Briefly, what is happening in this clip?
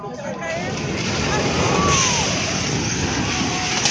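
A multi-storey building collapsing in an earthquake.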